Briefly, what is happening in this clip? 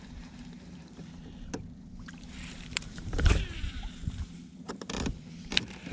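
Kayak's electric trolling motor humming steadily.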